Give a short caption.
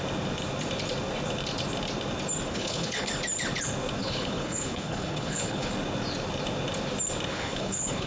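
An emergency-vehicle siren wailing.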